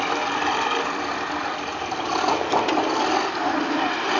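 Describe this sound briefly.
Radio-controlled model Nashorn tank driving, with its motors and engine sound running.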